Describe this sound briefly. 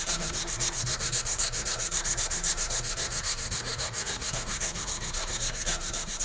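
Sandpaper on a flat backing pad rubbed by hand along a coil-spring steel knife blade, in quick, even back-and-forth strokes: hand sanding the blade's bevels.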